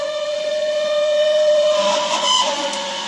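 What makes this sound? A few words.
child voice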